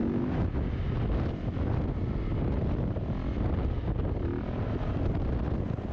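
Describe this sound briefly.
Motorcycle engine running under load, its revs rising and falling again and again, over wind and road noise.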